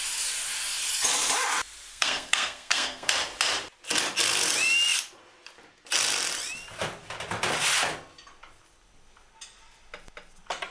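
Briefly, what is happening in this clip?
A cordless impact driver running in several bursts.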